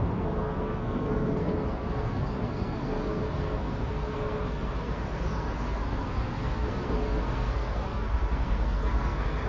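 Steady outdoor rumble of vehicle noise, with a few faint high chirps between about a half and two and a half seconds in.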